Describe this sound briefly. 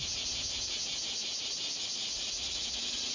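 A chorus of cicadas.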